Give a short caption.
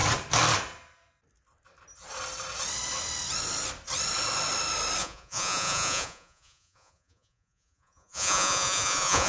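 A few hammer taps on steel.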